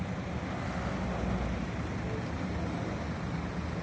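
Bus engines idling close by, a steady low hum under a constant wash of engine and traffic noise.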